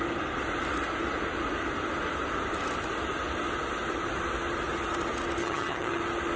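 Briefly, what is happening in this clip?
Antonov An-225 Mriya's six turbofan engines on landing approach: a steady drone with a held whine over it.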